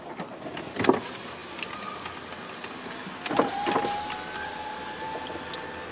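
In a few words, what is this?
power window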